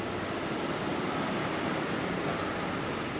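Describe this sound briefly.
Steady outdoor roar of city street traffic with wind on the microphone, even throughout and with no impacts.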